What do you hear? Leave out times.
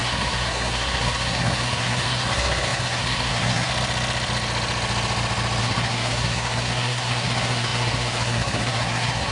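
BMW R60/5's air-cooled flat-twin engine idling steadily, sounding good and strong.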